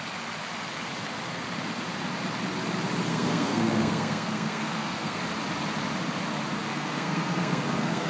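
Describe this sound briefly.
Steady road traffic noise.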